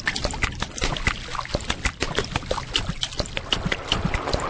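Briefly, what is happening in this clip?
Running water trickling and splashing, a dense patter of small clicks, like a stream over rocks.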